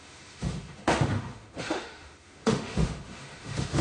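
Cardboard boxes being shoved and knocked about on a tiled floor: about six irregular bumps and knocks with scraping between them.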